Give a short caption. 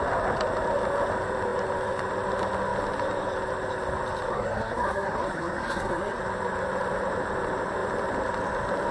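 Xiaomi Mijia M365 electric scooter riding along a paved path. Its hub motor gives a steady whine of a few tones that drift slowly in pitch with speed, over the noise and rattle of the ride picked up by a camera mounted on the scooter.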